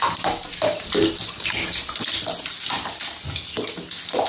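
Water sloshing and splashing in a filled bathtub, stirred by a hand moving under the surface and a tegu lizard swimming beside it: an irregular run of small splashes, several a second.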